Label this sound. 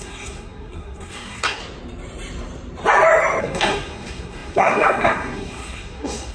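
dog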